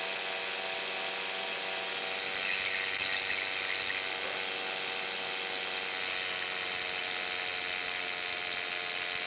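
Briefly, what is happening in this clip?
Paramotor engine and propeller droning steadily in flight.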